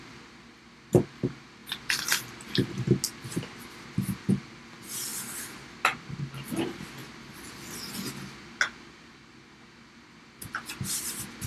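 Blue painter's tape being unrolled from its roll in short rasping pulls and pressed down by hand onto a wooden board, with scattered light taps and knocks of handling.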